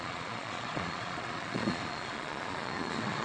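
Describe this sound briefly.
LORAM rail grinder grinding the rail in the distance: a steady, even rushing roar with a faint high whine, broken by a few brief low thumps.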